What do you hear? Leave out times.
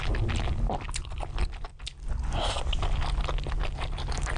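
Close-miked chewing of a steamed dumpling: irregular wet mouth clicks and smacks, over a steady low hum.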